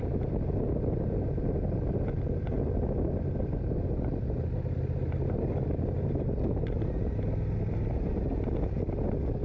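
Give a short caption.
Motorcycle engine running at a steady, light cruise of about 35 km/h, with road noise. The pitch and level stay even, with no revving.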